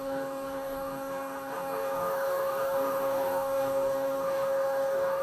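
Spindle motor of a homemade CNC router running at speed with a steady whine, its small bit working an MDF sheet on the machine's first test cut. It grows a little louder and rougher about two seconds in.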